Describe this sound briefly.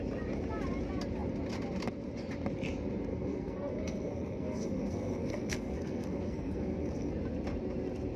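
Steady low rumble of engines and wheels heard inside the cabin of an Airbus A320-family airliner taxiing on the ground after landing. Faint passenger voices sound over it.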